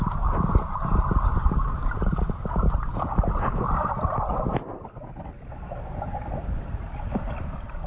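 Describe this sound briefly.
Muffled underwater noise heard through a camera's waterproof housing while snorkelling: a steady rushing of water with low rumble.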